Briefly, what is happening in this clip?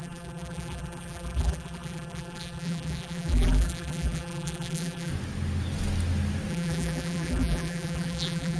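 Steady low engine rumble, likely a nearby idling vehicle.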